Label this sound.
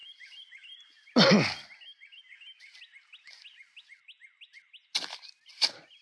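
bird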